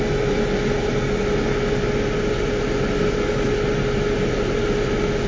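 Steady background machine hum with one constant mid-pitched tone over an even hiss. No handling clicks stand out.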